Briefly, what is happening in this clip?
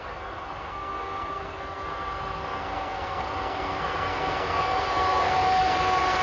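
CSX freight train passing.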